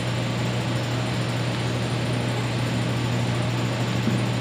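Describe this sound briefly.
Steady low mechanical hum with an even hiss, unchanging throughout.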